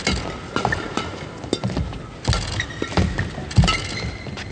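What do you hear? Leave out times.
Badminton rally: rackets striking the shuttlecock in sharp, irregular cracks, a few much louder hits like smashes, with shoes squeaking and footsteps on the court floor between shots.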